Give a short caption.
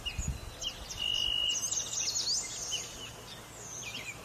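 Small birds chirping and singing, many overlapping short calls and rapid trills, with a few brief held whistled notes.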